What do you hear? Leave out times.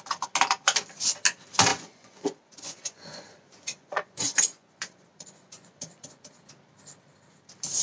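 Cardstock and paper being handled and cut on a craft table.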